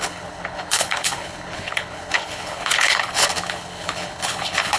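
Diamond painting canvas with its clear plastic cover film crinkling as it is unfolded and pressed flat by hand. There are sharp crackles about a second in and the loudest just after three seconds.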